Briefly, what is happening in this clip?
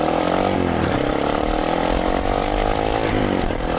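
Yamaha Serow single-cylinder four-stroke trail bike running, heard from the rider's helmet.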